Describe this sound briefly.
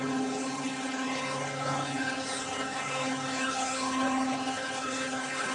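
Ox cart's wooden axle singing as the cart rolls (the carro de boi's 'canto'): a steady, droning whine with many overtones, with thinner squeals over it that rise and fall in pitch.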